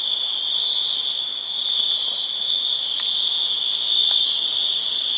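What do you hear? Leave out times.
Night chorus of crickets: a continuous, steady, high-pitched trilling.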